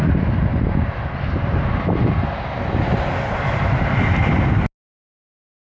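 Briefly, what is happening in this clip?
Wind buffeting an outdoor microphone.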